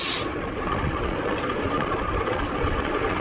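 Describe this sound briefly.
Sandpaper held in a gloved hand rubbing against a wooden vase spinning on a wood lathe.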